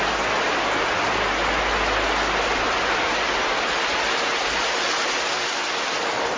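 Ocean surf washing onto a sandy beach: a steady, even rushing of breaking waves.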